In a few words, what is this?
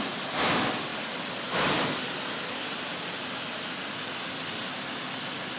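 jet engine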